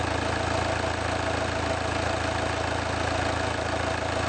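Four-cylinder diesel engine idling steadily.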